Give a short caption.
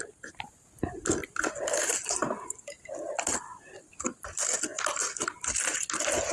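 Close-miked hand-mixing of food on a plate: fingers squishing rice into mashed bharta and crushing fried dried red chillies, with eating and chewing sounds. The sound is a string of irregular soft crackles and clicks.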